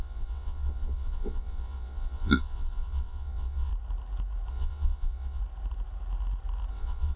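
Low rumble of wind and road vibration on the microphone of a dual-motor electric scooter riding along, with a faint steady whine over it. A short, high chirp about two seconds in.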